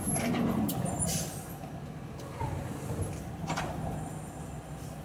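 Mack truck heard from inside the cab creeping in traffic: the diesel engine runs with a steady low rumble. There is a louder burst of noise about half a second in and a sharp clack around three and a half seconds in.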